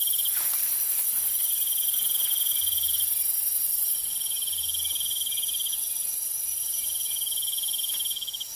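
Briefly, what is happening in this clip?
Chorus of insects.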